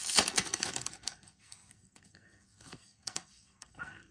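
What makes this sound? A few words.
foil wrapper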